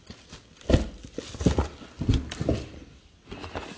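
A flat cardboard package handled on a desk: a series of dull knocks and thumps as it is picked up and turned, the loudest about a second in.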